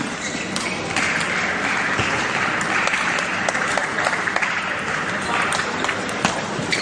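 A table tennis ball clicks sharply off the bats and table to end a rally, then applause runs for about four seconds. Near the end, single clicks of the ball start again as play resumes.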